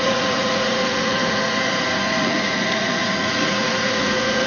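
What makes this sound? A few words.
machine hum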